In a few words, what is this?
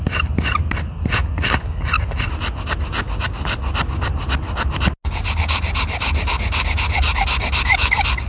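ferro rod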